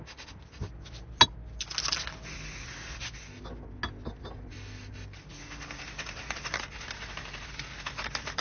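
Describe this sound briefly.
Angle grinder spinning up and running with a steady whine, grinding flange bushings down flush with the steel tubes; the grinding noise swells and eases with each pass.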